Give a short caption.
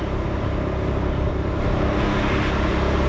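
A moving road vehicle's engine running steadily, mixed with wind and road noise on the microphone: a constant low drone with a steady hum and no changes in pace.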